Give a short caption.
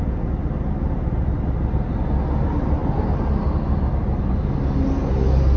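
Steady low rumble inside a car's cabin while the car stands still in traffic, with the engine idling.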